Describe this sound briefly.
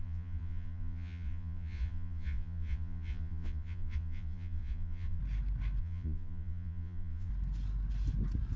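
A steady low rumble in the background, with scattered light clicks and scrapes of a pipe wrench working a threaded steel fitting on top of a gas meter.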